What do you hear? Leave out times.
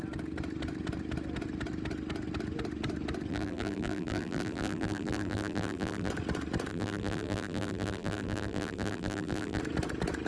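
Vintage stationary engines running, their exhaust beats making a steady, even chugging rhythm.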